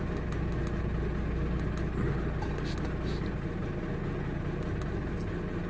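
A Ford Fiesta engine idling steadily, heard from inside the cabin, with a few faint clicks.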